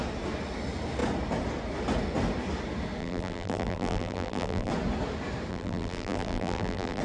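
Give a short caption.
London Underground S Stock train running into a station platform and slowing to a stop, its wheels clacking regularly over rail joints.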